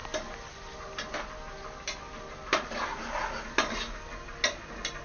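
Chopped onions and green chillies sizzling in hot oil in a pressure cooker while a metal spatula stirs them, with sharp clinks and scrapes of metal on the pot at irregular moments.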